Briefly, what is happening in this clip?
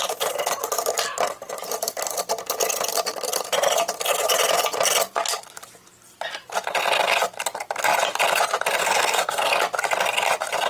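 A small metal scraper scratching flaky rust off a rusted loudspeaker magnet assembly and steel frame in quick rasping strokes.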